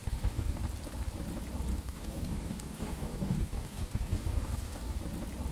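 Heavy rain pouring steadily, with deep rumbling thunder underneath.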